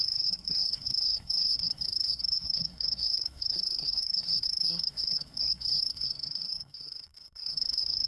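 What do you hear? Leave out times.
Insects trilling steadily in a fast, high-pitched pulse.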